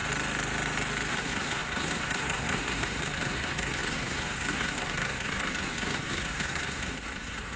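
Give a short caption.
Sears Suburban garden tractor's 6 hp single-cylinder diesel running steadily as the tractor pushes fresh snow with its front plow blade, with the typical knocking clatter of a small diesel.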